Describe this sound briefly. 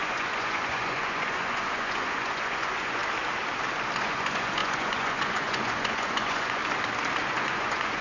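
Concert audience applauding.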